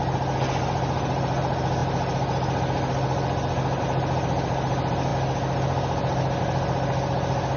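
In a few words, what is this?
hydraulic baler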